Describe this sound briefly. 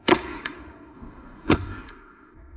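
Suppressed .22 LR pistol firing CCI Quiet-22 subsonic lead round nose rounds.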